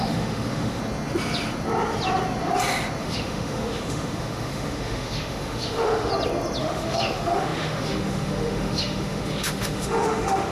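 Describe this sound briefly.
Dogs barking in short runs several times, over many short high chirps.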